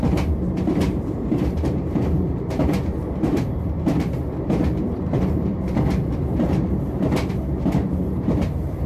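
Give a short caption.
Passenger train running at speed, heard from inside the carriage: a steady rumble with a frequent, uneven run of wheel clicks over the rail joints.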